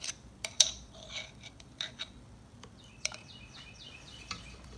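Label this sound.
spoon and jar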